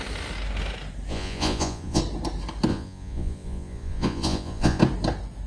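Wires and connectors being handled and hooked up: irregular small clicks and taps with some rustling, starting about one and a half seconds in.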